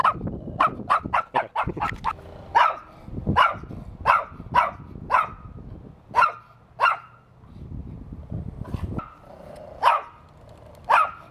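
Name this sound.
dog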